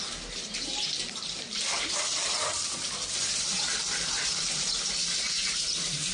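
Water running from a garden hose and splashing onto a motorcycle, a steady rush that gets louder about two seconds in.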